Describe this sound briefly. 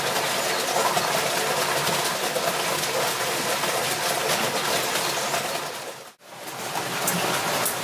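Steady rush of running water.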